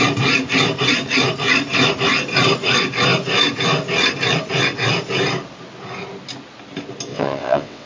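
Whetstone on a guided-rod sharpening system rubbed back and forth along the edge of a Chinese chef's knife: an even rasping at about three to four strokes a second. It stops about five and a half seconds in, and a few light clicks follow as the rod is handled and set aside.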